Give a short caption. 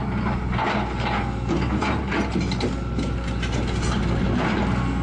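Hitachi Zaxis hydraulic excavator running under load while its bucket and thumb crush and tear at a scrapped bulldozer's steel body. A steady engine drone is broken by repeated metal clanks and knocks, with high creaks and screeches as the steel bends and rips.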